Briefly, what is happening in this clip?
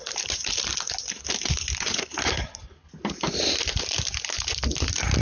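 A chocolate bar's plastic wrapper being torn open and crinkled, in several stretches of rustling with short pauses between.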